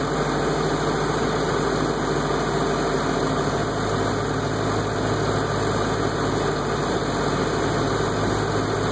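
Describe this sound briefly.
Diesel engines of a tobacco harvester and a John Deere 7630 tractor running steadily side by side while the harvester's dump box is unloaded.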